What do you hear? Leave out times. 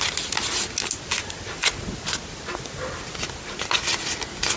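Paper rustling and crackling as a sheet of white paper is folded into an origami crane, with sharp little crinkles as the folds are pressed and flattened between the fingers, coming in irregular clusters.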